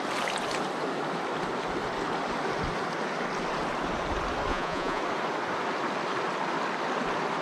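Shallow mountain stream rushing steadily over a rocky riffle.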